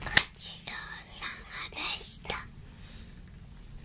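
Children whispering, with one sharp hand clap about a third of a second in, over a steady low hum.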